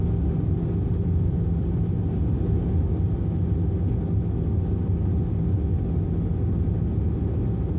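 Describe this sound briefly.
Steady cabin noise inside an Airbus A320 during its descent to land, heard from a window seat over the wing: the low drone of the engine and airflow, with a few steady humming tones.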